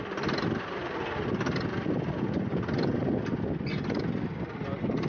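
Tractor engine running with a steady low rumble.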